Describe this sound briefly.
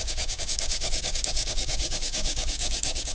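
Wax crayon scribbling on paper with quick back-and-forth strokes, pressed on firmly to lay down heavier colour: a continuous close scratchy rubbing.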